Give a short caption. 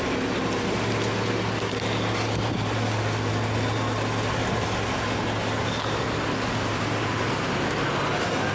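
City street noise: a steady low hum under a constant hiss.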